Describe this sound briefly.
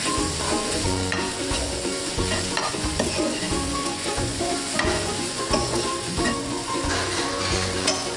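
Grated raw mango, green chillies and curry leaves sizzling in oil in a nonstick pan as they are stirred with a steel spatula.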